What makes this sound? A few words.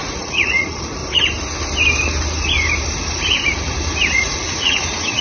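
bird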